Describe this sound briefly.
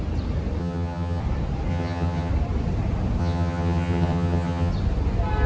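City street traffic rumbling steadily.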